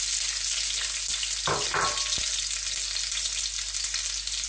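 Chopped onion sizzling in hot oil in a stainless steel wok, a steady loud frying hiss. A few brief knocks come about one and a half seconds in.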